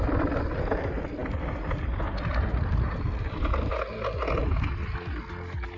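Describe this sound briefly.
Giant Reign E+ e-mountain bike riding down a rough trail: a steady rumble of tyres over the ground, with irregular clicks and rattles from the bike.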